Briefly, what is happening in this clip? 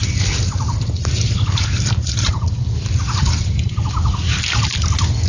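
Hand smoothing and patting wet mud plaster: soft irregular wet clicks and squelches. Birds chirp faintly in the background.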